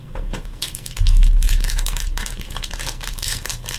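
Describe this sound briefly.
Foil trading-card pack wrapper crinkling as it is torn open.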